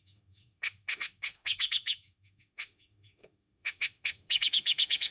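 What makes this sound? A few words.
bulbul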